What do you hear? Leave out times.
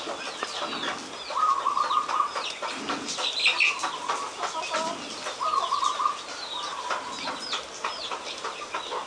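Chickens clucking repeatedly, with short high chirps going on throughout.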